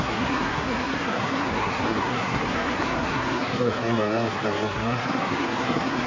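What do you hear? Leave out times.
A rocky mountain river running over stones.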